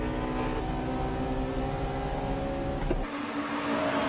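Honda Integra Type R's B18C four-cylinder VTEC engine running hard at steady high revs, heard from inside the cabin with a heavy low rumble. A little past three seconds the sound cuts abruptly to trackside, where several cars are heard approaching with lighter engine note and wind-like hiss.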